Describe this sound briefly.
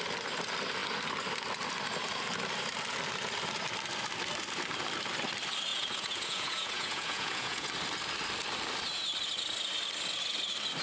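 Battery-powered Barbie Jeep Wrangler ride-on toy driving over dirt: its electric motors and gearboxes whir and its hard plastic wheels roll over the ground, a steady, even noise.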